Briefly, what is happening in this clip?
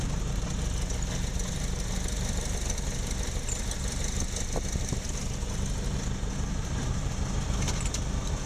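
Light floatplane's piston engine starting.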